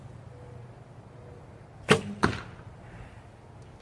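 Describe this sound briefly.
Recurve bow shot.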